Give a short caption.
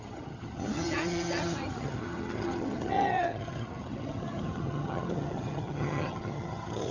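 Several small youth dirt bike engines running in laps, their pitch rising and falling as they rev through the turns.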